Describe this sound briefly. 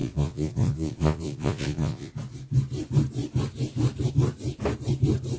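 Eraser rubbing back and forth over watercolour paper in quick repeated strokes, clearing pencil guidelines from under a finished ink drawing.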